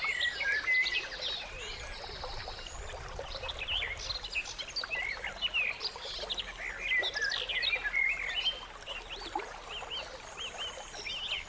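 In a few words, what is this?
bird chicks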